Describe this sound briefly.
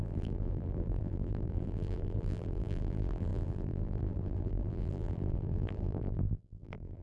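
Steady low rumble inside a stationary E2 series Shinkansen car, with a few faint clicks.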